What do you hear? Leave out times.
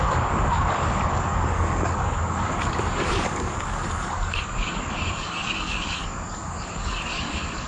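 Insects chirping in rapid pulses over the steady rush of stream water.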